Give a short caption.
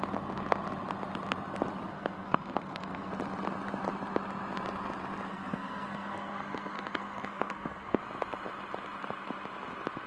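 An engine idling with a steady hum over a hiss of rain.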